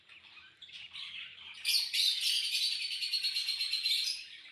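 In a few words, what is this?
duckling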